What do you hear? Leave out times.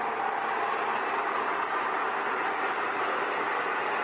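A steady, loud mechanical running noise, even and unbroken, like a machine motor running.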